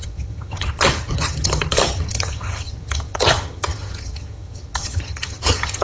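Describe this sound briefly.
Clear slime with modelling clay mixed in being kneaded and folded by hand, giving irregular sticky pops and crackles as it is squeezed and pulled apart.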